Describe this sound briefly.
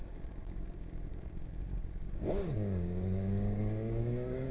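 A 2018 BMW S1000RR's inline-four engine rides at low town speed, its pitch rising and falling as the throttle is opened and eased.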